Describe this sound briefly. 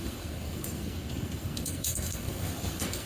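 A few faint, scattered metallic clicks and clinks from the snaps and rings of a miniature horse's leather driving harness as the driving lines and bit are handled.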